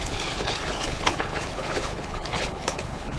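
Cardboard gift boxes and mesh ribbon being handled, with a few scattered light taps and rustles over a steady low room hum.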